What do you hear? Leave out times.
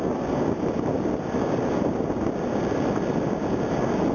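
Electric motor and propeller of a small FPV Raptor RC foam plane, heard from its onboard camera during a low, fast pass, mixed with heavy wind rush on the microphone.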